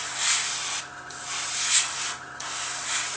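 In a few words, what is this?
airbrush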